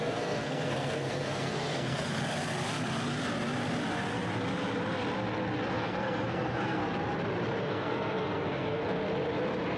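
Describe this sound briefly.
A pack of IMCA modified race cars with V8 engines running at racing speed on a dirt oval. Several engines run together in a loud, continuous drone with wavering pitch, swelling and fading as the cars come by.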